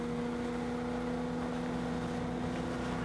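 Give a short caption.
Motorboat engine running steadily at speed while towing a tube, a constant even drone over the rush of water.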